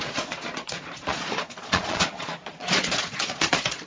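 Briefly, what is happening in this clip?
A Dalmatian tearing and chewing an empty plastic dog-food bag: bursts of crinkling and rustling.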